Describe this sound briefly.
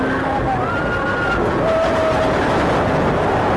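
Ring of Fire loop ride in motion, heard from a rider's seat: a loud, unbroken rushing noise, with short wavering calls from voices scattered over it.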